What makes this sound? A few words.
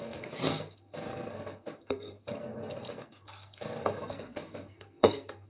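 chewing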